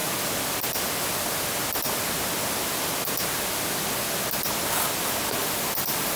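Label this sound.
computer mouse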